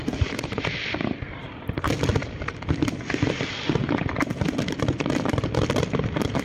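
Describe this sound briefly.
Fireworks display: aerial shells bursting in a rapid, unbroken barrage of bangs and crackling.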